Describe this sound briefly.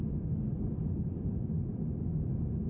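Cabin noise of a British Airways Airbus A321-200 climbing shortly after takeoff: the steady, low rumble of the jet engines and rushing airflow, heard from a window seat over the wing.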